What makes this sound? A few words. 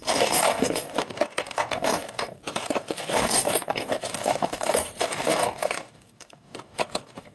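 socket set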